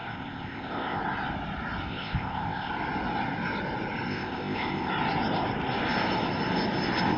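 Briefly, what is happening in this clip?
BAE Hawk T2 jet trainer's Rolls-Royce Adour turbofan on a low approach, growing steadily louder as it nears.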